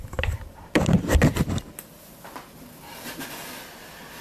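Knocks and clatter of handling on a tabletop as a pair of over-ear headphones is set down, loudest about a second in, followed by softer rubbing and scraping.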